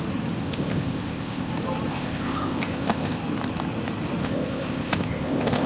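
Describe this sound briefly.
A steady, high-pitched insect chorus over a low, steady rumble, with a few faint scattered clicks.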